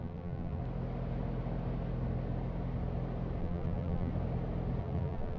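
Bosch 20 SEER variable-speed heat pump outdoor unit running: a steady low hum over an even rush of air. The unit is still in its initial startup, not yet in forced high-speed mode.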